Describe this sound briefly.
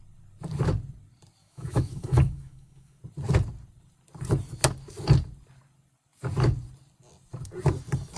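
2002 Mercury Sable's automatic-transmission shift lever being moved through its positions over and over, its detents clicking and clunking with a low rumble.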